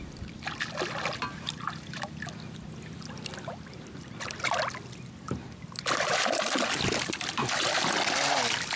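Splashing water for about three seconds from about six seconds in, as a hooked fish is drawn to the surface and scooped up in a landing net; a few faint ticks before it.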